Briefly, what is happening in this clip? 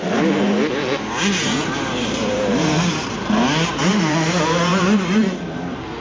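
A 1998 Yamaha YZ250's single-cylinder two-stroke engine under hard throttle on a motocross track, its pitch climbing and dropping again and again with throttle and gear changes.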